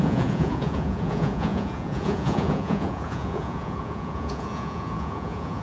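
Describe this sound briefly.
Kawasaki C151 metro train running between stations, heard from inside the car: a steady rumble of wheels on the track, with a thin, steady high whine.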